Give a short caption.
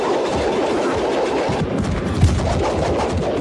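A loud, dense run of rapid sharp cracks and knocks, following one another without a break.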